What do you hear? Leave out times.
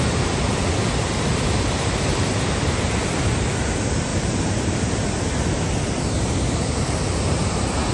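Steady rushing of a large waterfall, a wide curtain of water pouring over a rock ledge into churning water below.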